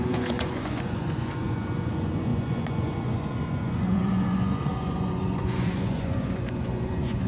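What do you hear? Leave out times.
A distant engine droning, its pitch drifting slowly.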